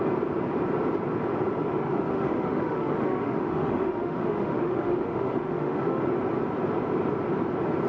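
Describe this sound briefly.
Airliner cabin noise in cruise flight: a steady deep rush of airflow and engine sound, with a faint steady hum above it, unchanging throughout.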